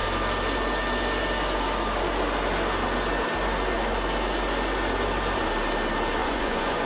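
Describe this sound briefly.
AXYZ Woodworker CNC router running a cut in a wood sheet: a steady noise of the spindle and its dust extraction.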